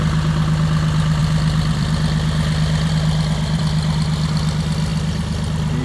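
Beech Bonanza's 300 hp six-cylinder piston engine and propeller running at taxi power as the plane rolls past: a steady, loud low drone that eases slightly near the end.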